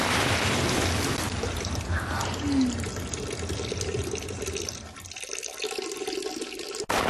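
Running water with a steady hiss, fading out about four and a half seconds in. A short, sudden rush of noise follows near the end.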